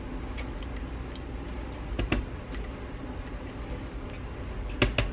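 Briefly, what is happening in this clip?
Light clicks and taps of a measuring cup and silicone spatula knocking against a plastic food-processor bowl as syrup is scraped out of the cup.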